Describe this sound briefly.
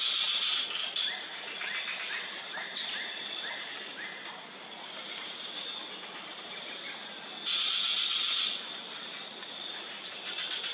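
Outdoor nature ambience: a steady high insect drone with short scattered bird chirps.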